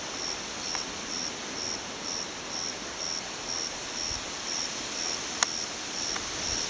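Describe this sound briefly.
An insect chirping steadily, short high chirps repeated at an even rhythm, over the hiss of flowing river water.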